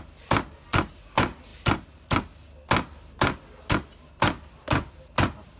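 Cleaver chopping grilled mushrooms on a round wooden chopping board, a steady run of sharp knocks at about two a second.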